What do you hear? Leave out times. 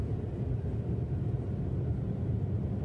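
Automatic car wash air-dryer blowers running, a loud, steady, low rushing noise heard from inside the car.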